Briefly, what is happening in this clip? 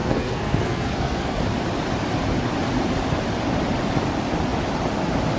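Steady rush of running water from the Aira Force waterfall in the gorge, the falls running low after dry weather.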